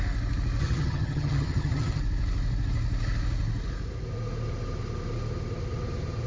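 Motorcycle engine running steadily, a little quieter from about three and a half seconds in.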